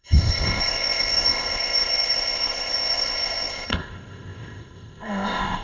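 An alarm rings steadily at several fixed high pitches for about three and a half seconds, then is switched off with a sharp click as a hand presses the small pink device. A short, quieter hum follows about a second later.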